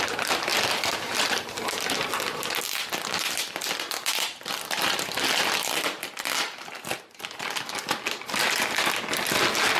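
Clear plastic packaging bag crinkling as it is handled and opened to take out a chair's back cushion. The crackling is irregular throughout, with a brief lull about seven seconds in.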